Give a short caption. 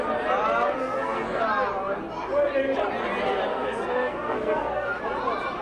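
Crowd chatter: many voices talking at once, echoing in a large indoor pool hall.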